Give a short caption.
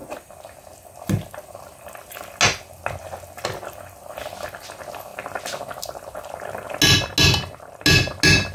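Stew simmering in a pot with a soft, steady bubbling, while a spoon scrapes and knocks against the pot.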